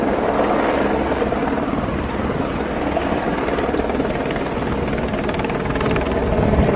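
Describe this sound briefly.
Helicopter flying overhead.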